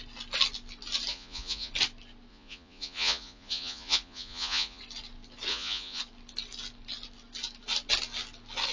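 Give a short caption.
Grey plastic poly mailer bag being opened and handled, its plastic crinkling and rustling in irregular bursts.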